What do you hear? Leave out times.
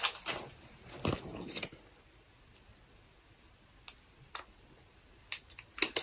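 Crinkling and rustling of plastic packaging being handled.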